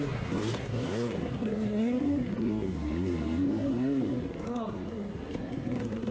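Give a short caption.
KTM two-stroke enduro bike engine on rough trail, the throttle worked on and off so the pitch keeps rising and falling.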